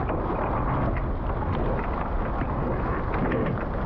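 Steady wind rumble on the microphone with water rushing and splashing against the hulls of a Nacra 15 sailing catamaran under way, with many small spray-like splashes throughout.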